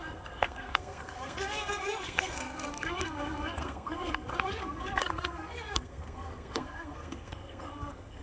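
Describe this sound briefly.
People's voices talking indistinctly, unclear enough that no words come through, with a few sharp knocks or clicks along the way.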